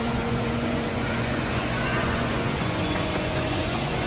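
Steady background noise of a large indoor space, an even hiss with a low rumble, and faint held tones in the first couple of seconds.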